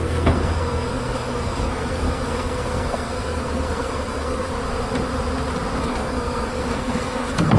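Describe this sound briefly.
A huge swarm of honey bees flying all around, a loud, steady buzzing of thousands of wings. The swarm has been knocked loose from its cluster.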